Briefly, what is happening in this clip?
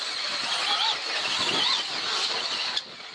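Several 4WD radio-controlled off-road buggies racing together, their motors making a steady high whine under a constant rush of tyre and track noise.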